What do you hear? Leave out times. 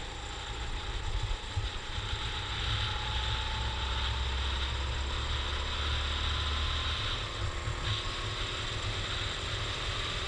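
Cadet racing kart engine running at race speed, its pitch climbing slowly and dropping again several times as it accelerates and slows around the circuit, over a steady rushing noise.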